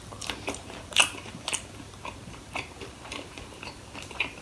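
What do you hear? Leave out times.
A person biting and chewing loaded chicken popcorn (fried chicken pieces and fries) up close, a string of sharp crunches and mouth clicks.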